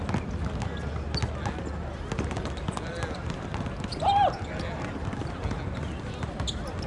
Erchong Floodway, New Taipei City - Play basketball
Play basketball, Aircraft flying through, Rode NT4+Zoom H4n